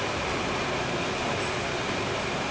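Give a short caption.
Inside a NABI 416.15 transit bus, heard from near the rear: its Cummins ISL9 diesel engine and driveline running steadily as the bus moves along, a low drone under road and cabin noise.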